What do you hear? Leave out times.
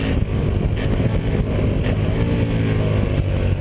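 Aprilia Tuono Factory motorcycle engine running hard, its pitch rising again and again under acceleration and dropping back between pulls. A steady rush of wind and road noise runs underneath.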